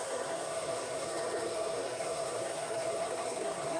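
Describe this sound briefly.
Idro-Storch ultralight seaplane's propeller engine running steadily in cruise, heard from inside the cockpit as an even, high drone.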